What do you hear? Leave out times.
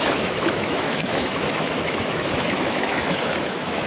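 Mountain stream water rushing steadily over rocks.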